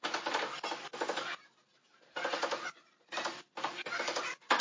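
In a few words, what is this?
power tool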